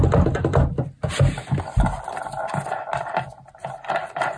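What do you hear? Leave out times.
Handling noise from a homemade suitcase drum: irregular knocks, clicks and rustling as the suitcase and its wooden beater mechanism are moved and turned. A few louder thumps stand out.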